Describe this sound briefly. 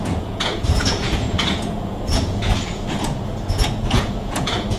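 Switch endurance test bench with three fixtures mechanically flipping wall switches over and over.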